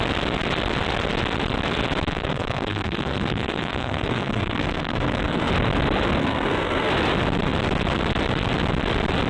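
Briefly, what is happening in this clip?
Steady, loud rush of airflow and motor noise picked up by the onboard camera of a radio-controlled motor glider in flight.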